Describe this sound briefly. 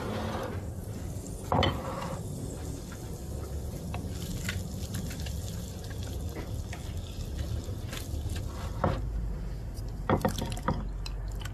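Soft, wet cutting and squishing of ripe tomatoes with a knife and a spoon in a ceramic bowl, with scattered ticks and a few sharp clinks of metal against the bowl.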